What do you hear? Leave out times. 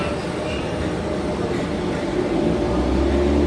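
Merseyrail Class 507 third-rail electric multiple unit pulling out of an underground platform.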